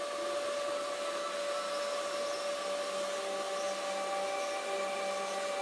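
Hot air rework station blowing steadily over a hashboard's PCI-E 6-pin connector pins, heating low-temp solder so the burnt connector can be desoldered. An even rush of air with a faint steady whine.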